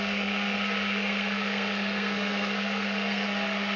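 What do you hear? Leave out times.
A 7.5 hp PDS three-phase CNC spindle, run from single-phase power through a VFD, spinning a half-inch end mill through aluminum: a steady high whine under rough cutting noise.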